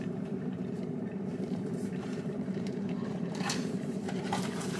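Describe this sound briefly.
A Pohl Schmitt glass electric kettle at a rolling boil.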